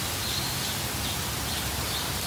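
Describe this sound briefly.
Meadow ambience.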